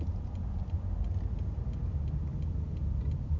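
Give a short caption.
Steady low rumble of a car's engine and tyres heard from inside the cabin while driving slowly, with a few scattered light clicks or rattles.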